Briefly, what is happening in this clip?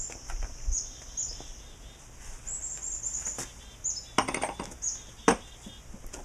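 Small birds chirping over and over in short, quick descending notes above a steady high buzz.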